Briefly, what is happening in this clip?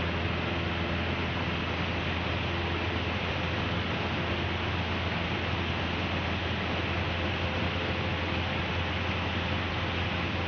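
Steady drone of a high-wing light aircraft's piston engine and propeller in cruise, heard inside the cabin.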